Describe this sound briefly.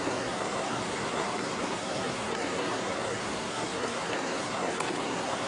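Underwater ambience picked up by a submerged camera: a steady hiss with scattered faint clicks and crackles.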